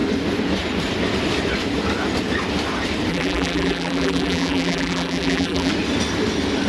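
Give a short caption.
Long freight train of covered hopper wagons rolling past: a steady rumble with the clickety-clack of wheels over rail joints.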